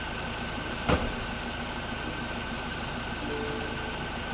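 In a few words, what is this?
street ambience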